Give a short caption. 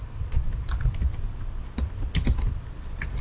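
Typing on a computer keyboard.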